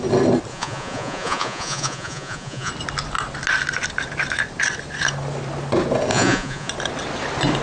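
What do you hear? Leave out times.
Oyster being shucked: a blade scraping and clicking against the hard shell as it is worked open. It comes as a scattered series of sharp clicks and short scrapes.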